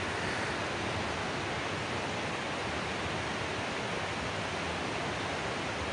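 Small waterfall rushing with a steady, even noise of falling water.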